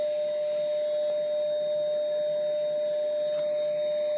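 A Grundig 2147 valve radio's loudspeaker plays a steady 600 Hz test tone over hiss. The tone is a signal generator's AM modulation, received at 560 kHz on the medium-wave band while the set is being RF-aligned.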